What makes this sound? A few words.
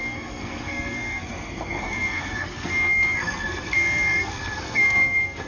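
mast lift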